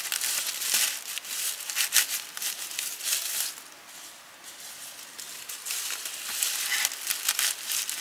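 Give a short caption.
Rustling and crinkling of something dry being handled, in two louder stretches.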